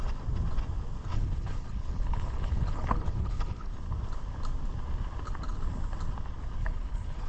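Mountain bike ridden over a dirt trail: a steady low rumble of wind on the microphone and tyres on the ground, with irregular clicks and rattles from the bike over bumps.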